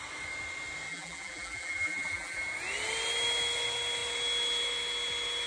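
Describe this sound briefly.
Revlon One-Step hot-air brush dryer running: a loud rush of air with a motor whine.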